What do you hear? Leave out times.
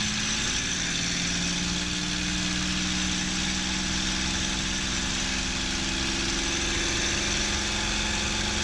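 P-51 Mustang's Merlin V-12 engine and propeller heard from inside the cockpit on the takeoff roll.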